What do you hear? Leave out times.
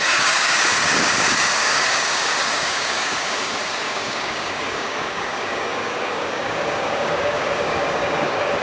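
Trenord E464 electric locomotive pulling a regional train out of the station at low speed.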